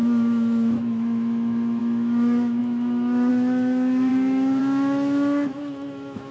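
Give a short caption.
Honda Civic EP3's K20 four-cylinder engine running under load on the move. Its pitch climbs and sags smoothly with the throttle and drops or jumps sharply at gear changes, several times.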